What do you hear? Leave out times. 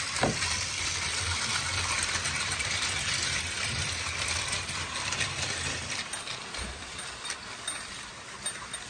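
Several battery-powered toy trains running on plastic track.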